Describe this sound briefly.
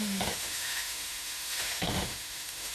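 Ground beef and onions sizzling in a stainless steel skillet over a gas burner while being stirred with a spatula, which scrapes and clicks against the pan at irregular moments.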